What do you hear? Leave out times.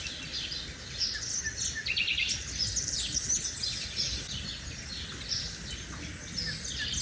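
Several songbirds singing and chirping faintly, in overlapping short trills and calls, over a low background hush.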